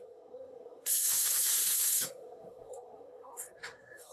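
Stick (MMA) arc welding at about 85 amps: the arc hissing and crackling, cutting off right at the start, then striking again for a burst of just over a second. Afterwards come a few light clicks and knocks as the electrode holder is put down, over a steady faint hum.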